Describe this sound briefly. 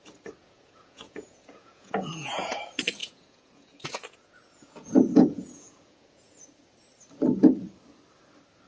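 Handling noise from a submersible well pump and its parts on a truck tailgate: a quick run of clicks and knocks, a short scrape.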